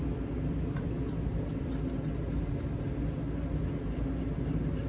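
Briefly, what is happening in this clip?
A steady mechanical hum and whir, like a motor running without change.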